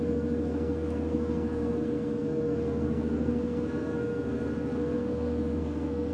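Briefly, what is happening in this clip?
Sea-cleaning boat's engine and hydraulic debris conveyor running steadily: a low hum under a steady whine.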